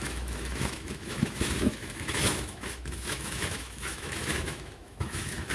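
Wax paper rustling and crinkling as it is lifted off the contents of a parcel, in uneven crackling handling noise.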